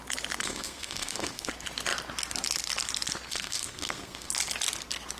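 Candy-bar wrappers crinkling as two people unwrap them by hand: a steady run of small, irregular crackles.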